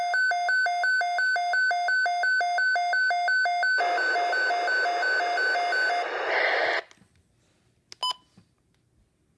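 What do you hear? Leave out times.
Midland WR120 weather radio activating for a severe thunderstorm watch: hissy broadcast with three short bursts of warbling data tones, the coded alert header.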